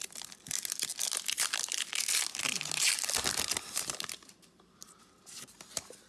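Foil Pokémon booster pack wrapper being torn open and crinkled: a dense run of crackling and tearing from about half a second in until about four and a half seconds in.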